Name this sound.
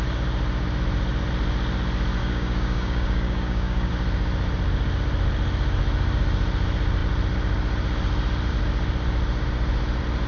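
car engine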